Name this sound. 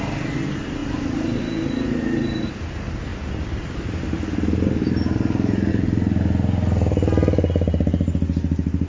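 motorbike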